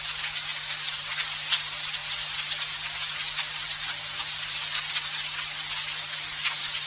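Sparse raindrops ticking at irregular intervals over a steady high hiss.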